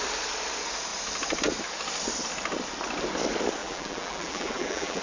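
Mountain bike riding along an asphalt street: steady tyre noise and wind on the microphone, with a couple of short knocks about one and a half seconds in.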